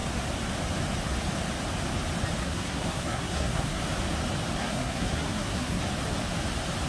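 Water released through a dam's open gates, plunging fast and churning into the concrete basin below: a steady, loud rushing of spillway outflow.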